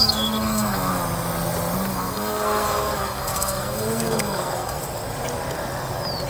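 Radio-controlled aerobatic model plane's motor and propeller running faintly in flight, its pitch swelling up and down several times as it manoeuvres.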